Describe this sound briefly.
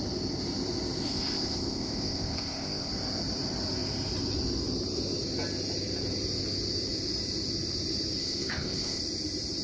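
Truck-mounted borewell drilling rig's engine running steadily as a low rumble, under a continuous high-pitched insect drone.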